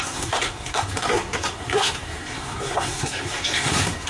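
Cutlery clinking and scraping against dishes: a string of short, sharp clinks, more of them in the first couple of seconds, as food is served and eaten.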